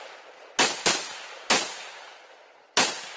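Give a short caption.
AR-15 rifles fired semi-automatically.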